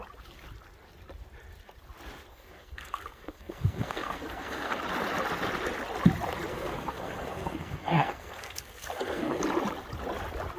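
Canoe paddling on calm water: a wooden paddle pulling through the water with a rushing swish that swells and fades with the strokes, and a few short knocks.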